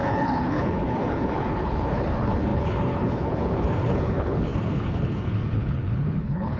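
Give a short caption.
Stand-up jet ski engine running hard at speed, heard from the rider's helmet with water and wind rushing. A steady high whine rises above the noise now and then.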